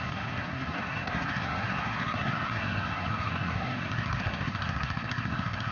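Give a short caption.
Kubota ZT155 single-cylinder diesel engine of a two-wheel walking tractor chugging steadily while it pulls a trailer loaded with rice sacks.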